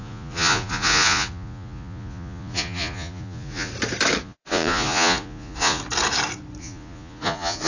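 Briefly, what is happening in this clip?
Small hard items clicking and clattering as a hand rummages through clear plastic organizer bins and drawers. Keychain pieces and gold-capped tubes knock against the plastic and each other in quick bursts, over a faint steady hum.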